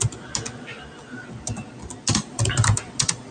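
Typing on a computer keyboard: quick irregular keystrokes in short runs with brief pauses, entering a compile command.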